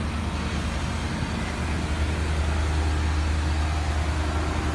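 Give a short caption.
Diesel engine of a John Deere tracked excavator running steadily as it works the grapple holding a scrapped car.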